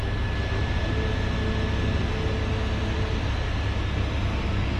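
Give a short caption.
Helicopter in flight heard from inside the cabin: steady, heavy rotor and engine noise with a thin, constant high whine.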